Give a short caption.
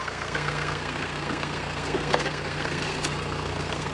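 A boat engine idling with a steady low hum.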